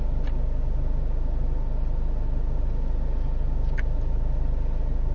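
Road noise inside a moving car's cabin: a steady low rumble of engine and tyres, with a faint click about three and a half seconds in.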